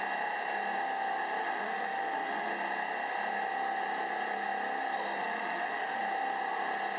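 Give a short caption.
Vacuum homogenizing emulsifying mixer running: a steady machine hum with several constant tones from its motors as it churns the batch in the tank.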